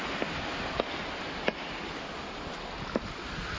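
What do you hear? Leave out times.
Sea surf washing steadily on the shore, with wind buffeting the microphone.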